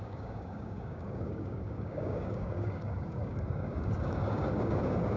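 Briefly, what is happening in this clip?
Muffled rush of wind and water on a boat, an even noise that slowly grows louder, with faint voices in the background.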